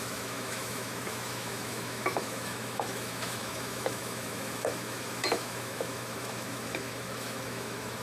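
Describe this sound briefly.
Sausage, meat and peppers frying in a stainless steel pot with a steady sizzle, stirred with a wooden spatula. Sharp clicks and knocks come at irregular moments.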